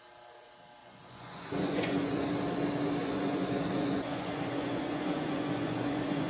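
TIG welding arc, starting about one and a half seconds in and then running as a steady buzzing hiss with a constant hum, as a tacked exhaust joint is finish-welded.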